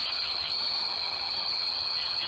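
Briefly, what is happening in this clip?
A steady night chorus of crickets and other insects trilling together at several high pitches.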